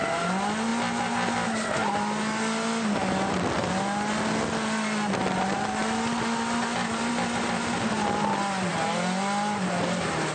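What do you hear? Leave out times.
Nissan SR20DET turbocharged four-cylinder engine in an AE86 Trueno, heard from inside the cabin while drifting.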